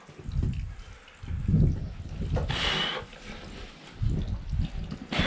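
Water trickling and dripping down the rock of a scramble gully, with irregular low rumbles on the microphone and two brief hissy scuffs, about two and a half and five seconds in.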